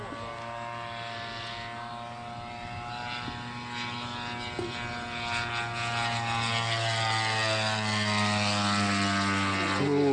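Engine and propeller of a large radio-controlled P-39 Airacobra model in flight, a steady drone of stacked tones that grows louder as the plane comes in low, its pitch easing down slightly near the end as it passes.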